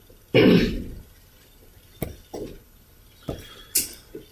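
A few light clicks of a stylus tapping on a tablet screen as pen tool settings are chosen, after a brief louder low sound about half a second in.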